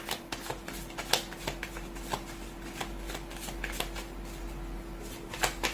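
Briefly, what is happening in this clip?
A deck of tarot cards being shuffled by hand: a run of quick, crisp clicks as the cards slap together.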